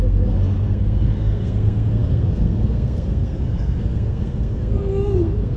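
Toyota Hilux pickup camper driving in traffic, heard from inside the cab: a steady low engine and road drone.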